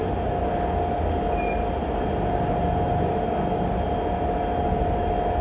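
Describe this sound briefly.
Treadmill motor and belt running steadily: a constant hum with a low rumble and a steady whine, with no footfalls.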